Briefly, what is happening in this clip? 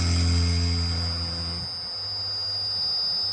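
Milo v1.5 mini CNC mill running its spindle and end mill through a plastic workpiece: a loud low machine hum under a hiss of cutting, with a thin steady high whine on top.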